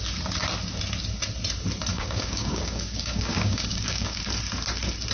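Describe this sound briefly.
Food frying in a pan over a small wood fire: a faint sizzle with scattered sharp pops and crackles.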